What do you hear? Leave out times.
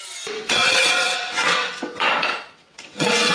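Handheld straight die grinder grinding the edge of a welded steel sheet-metal housing in repeated short passes, each a loud gritty scrape.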